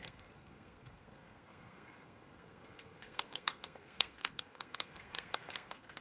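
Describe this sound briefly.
A degu gnawing and crunching a small treat held in the fingers: rapid dry clicking chews in three dense bouts, with lighter nibbling between.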